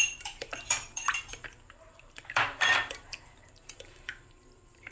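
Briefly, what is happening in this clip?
Spatulas stirring a thick, milky mix of sago pearls and gelatin cubes in a glass bowl, clicking and clattering against the glass in irregular strokes.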